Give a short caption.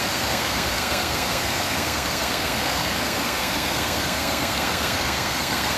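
Waterfall in a mountain stream, rushing steadily, the water running high after rain.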